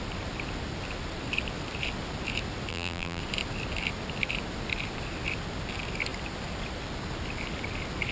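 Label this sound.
grass carp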